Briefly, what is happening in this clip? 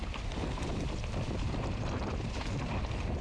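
Mountain bike being ridden down a rough enduro trail: wind buffets the microphone over a constant clatter and rattle of tyres and bike over the ground.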